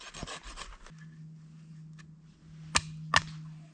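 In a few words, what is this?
hand saw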